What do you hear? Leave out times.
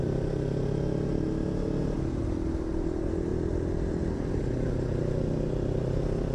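Kawasaki Ninja 300's parallel-twin engine running at highway speed under a rider, heard over wind rush.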